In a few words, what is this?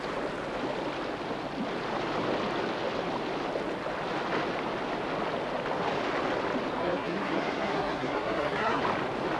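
ocean waves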